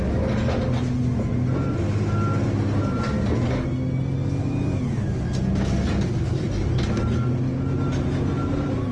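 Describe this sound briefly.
Engine of a heavy junkyard car-handling machine running and revving up and down as it manoeuvres, its reversing alarm beeping in several spells.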